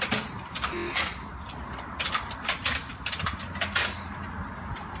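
About a dozen sharp clicks and taps at irregular intervals, over a low rumble.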